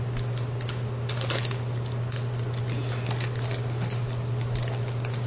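Light, scattered clicks and crinkles of plastic food packaging being handled and set down on a wooden table, over a steady low hum.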